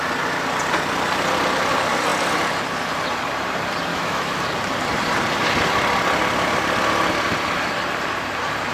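Auto-rickshaw (tuk-tuk) engine running steadily while the three-wheeler drives along the road, mixed with wind and road noise.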